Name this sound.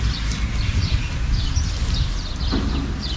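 birds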